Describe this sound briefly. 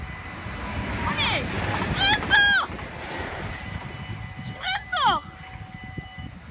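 Level-crossing warning bell ringing steadily.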